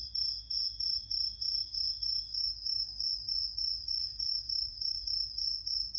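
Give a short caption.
A cricket chirping steadily.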